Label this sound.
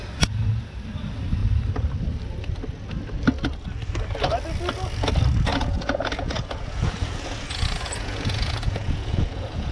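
wind noise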